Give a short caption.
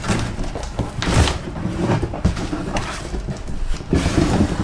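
Cardboard box being opened: packing tape cut and torn loose and the flaps pulled open, a run of sharp rips and scrapes.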